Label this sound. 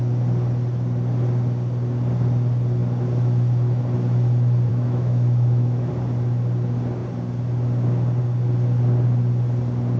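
aircraft engine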